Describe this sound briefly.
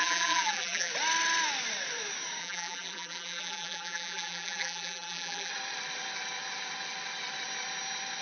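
Cordless 20 V drill spinning a wire brush against a piston top to clean it: a steady motor whine at part speed, with four bursts to full speed, each winding down in a falling whine as the trigger eases.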